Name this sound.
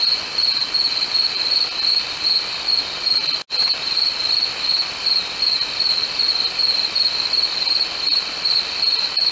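cricket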